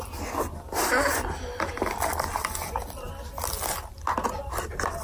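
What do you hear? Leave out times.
Cardboard gift box and its paper being handled and opened by hand.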